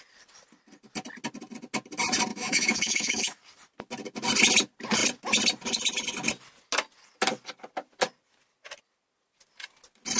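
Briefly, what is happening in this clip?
Hand tools working a piece of scrap brass held in a bench vise.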